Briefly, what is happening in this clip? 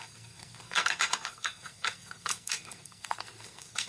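Irregular metal clicks and clacks from a Mossberg 590 Shockwave pump shotgun being reassembled by hand, as the barrel is slid onto the magazine tube and seated in the receiver.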